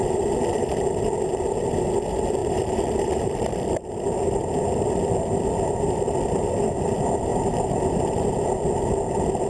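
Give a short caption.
Steady wind rush buffeting a handlebar-mounted camera's microphone on a road bike descending at speed.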